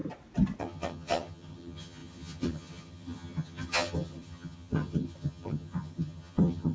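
Chickens pecking feed from a metal trough feeder: irregular sharp taps and clicks of beaks on the trough, with a few duller knocks.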